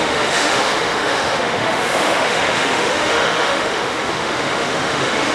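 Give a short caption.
Container wagons of a Pacific National intermodal freight train rolling past close by: a steady rumble with the clatter of wheels on the rails.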